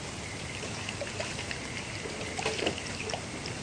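Small river rapid running steadily, a faint even rush of flowing water, with a few faint short ticks in the second half.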